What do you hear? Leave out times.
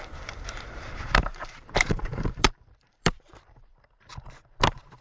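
Snowboard scraping over packed snow, with irregular sharp knocks and rubbing as the handheld camera is jostled against glove and clothing.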